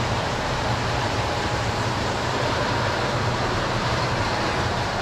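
Miniature garden-railway model train running on its layout: a steady mechanical rumble with a low hum and hiss.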